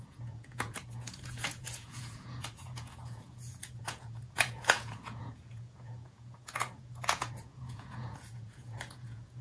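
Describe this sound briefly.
Small fine-tipped craft scissors snipping around chipboard in many short, irregular cuts, faint and close, over a steady low hum.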